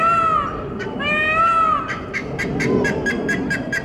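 Two drawn-out, rising-and-falling wailing calls, each just under a second long. Then, from about halfway, a helmeted guineafowl gives a rapid run of sharp clicking chatter, about five calls a second.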